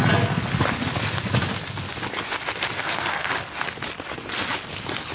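Raw prawns poured onto a steel plate: a dense run of many small taps on the metal, loudest as the pour begins.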